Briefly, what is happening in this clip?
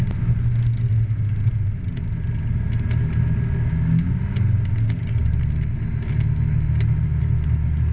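Propeller engine of a Just Aircraft Highlander light plane running at low power while it taxis on grass, heard from inside the cockpit. The steady engine hum rises and falls in pitch a couple of times as the power changes.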